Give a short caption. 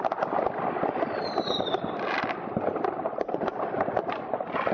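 Many fireworks going off at once.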